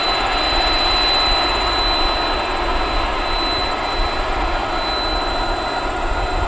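Boeing 747 jet airliner's four turbofan engines running on the runway for departure, a steady deep rumble with a thin steady high tone over it.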